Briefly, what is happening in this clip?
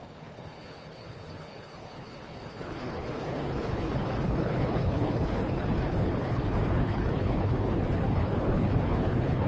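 Jet engine running with a high turbine whine that rises slightly.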